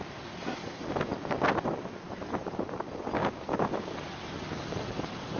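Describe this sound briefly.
Ride noise from inside the open passenger cab of a tuk-tuk in city traffic: engine, road and wind noise with many knocks and rattles.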